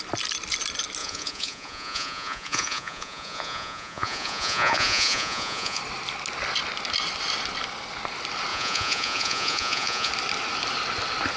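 Spinning reel and rod being handled: scattered clicks, one louder swish about four and a half seconds in, then a run of rapid ticking from the reel as line is wound in.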